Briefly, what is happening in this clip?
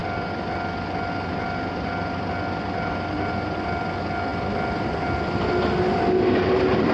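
A Japanese level-crossing warning bell rings steadily.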